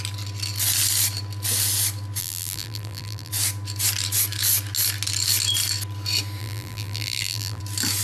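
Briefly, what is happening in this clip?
Aerosol spray can of plastic primer hissing in a string of short bursts, about a dozen of them, as it coats the plastic headlight parts.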